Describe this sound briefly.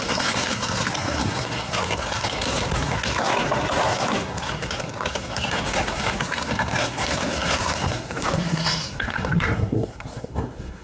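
Dense, irregular crunching and clicking of loose gravel being travelled over.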